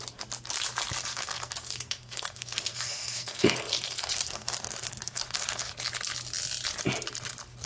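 Foil wrapper of a 2012 Panini Prizm Football card pack crinkling and tearing as it is opened by hand. It makes a dense crackle full of small sharp clicks that starts about half a second in.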